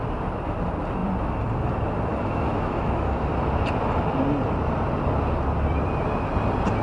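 Steady road traffic noise with a constant low rumble, and a few light clicks about halfway through and near the end.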